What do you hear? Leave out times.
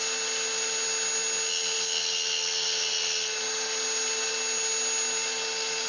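Electric tile saw running steadily with a motor whine as a small piece of petrified wood is pressed against the blade. A harsher grinding swells and fades several times as the stone is fed into the cut.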